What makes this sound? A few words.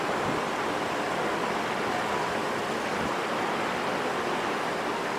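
ambient noise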